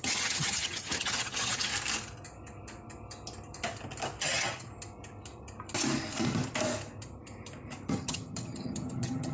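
Rapid clicking and clatter of a wire rack and foil being handled in a countertop halogen convection oven. Near the end the lid closes and the oven's fan starts with a steady hum.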